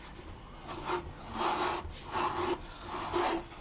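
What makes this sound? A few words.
rubbing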